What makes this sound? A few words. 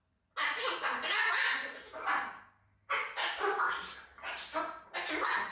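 cockatoo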